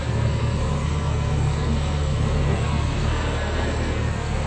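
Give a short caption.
Cable-sheathing extrusion line and surrounding factory machinery running: a steady low hum with an even mechanical noise over it.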